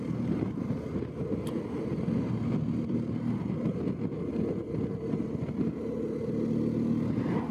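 BMW GS motorcycle's boxer-twin engine running at a steady cruise, with a steady rush of wind noise. A single faint tick about one and a half seconds in.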